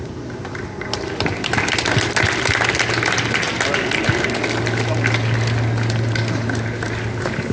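A crowd of schoolchildren clapping: scattered claps build about a second in and taper off near the end, with voices mixed in and a steady low hum underneath.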